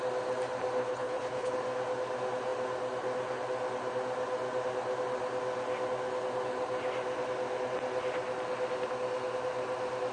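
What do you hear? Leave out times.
A steady mechanical hum with a clear fixed pitch and several overtones, unchanging throughout, with a few faint soft clicks here and there.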